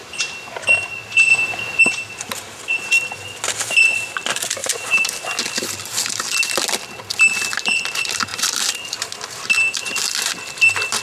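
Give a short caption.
Quick scratching and scraping strokes of a tool across a painted board, in irregular bursts.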